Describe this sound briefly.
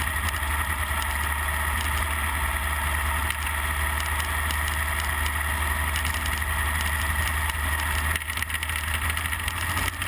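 Midget race car engine heard from an onboard mic, running loud and steady as the car laps the dirt track.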